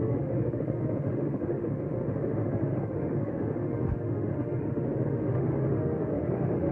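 Steady running of a Douglas DC-3 airliner's twin radial piston engines as the plane taxis.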